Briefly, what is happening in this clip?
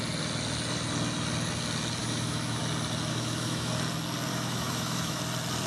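International Harvester farm tractor's diesel engine running hard and steady under full load, dragging a weight-transfer pulling sled.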